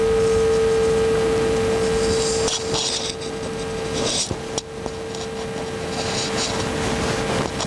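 A meditation bell's single tone rings on, then fades about two and a half seconds in and lingers faintly. Under it come rustling of clothing and small handling movements, with a sharp click about four and a half seconds in.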